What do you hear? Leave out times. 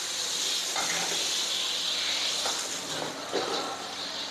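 Food sizzling as it fries in a hot pan, with several sharp clanks of a metal utensil against the pan.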